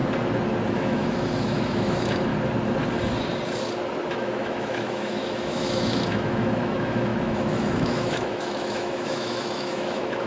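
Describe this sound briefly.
Oscillating spindle sander running with a steady motor hum, its drum sanding a wooden knife handle pressed against it; the rasping swells and eases as the wood is pushed on and drawn back.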